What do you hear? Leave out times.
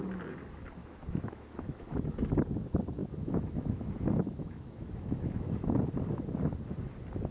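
Wind buffeting the microphone in irregular gusts, a rough low rumble throughout.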